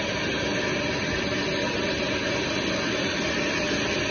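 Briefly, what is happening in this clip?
Large industrial band saw running, a steady, unbroken mechanical noise.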